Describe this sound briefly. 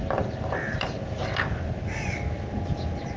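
Crows cawing in the background.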